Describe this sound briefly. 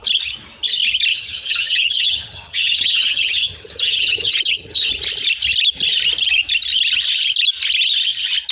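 A flock of budgerigars chattering: many birds' warbles and short chirps overlap in a dense, high-pitched chatter with only brief lulls.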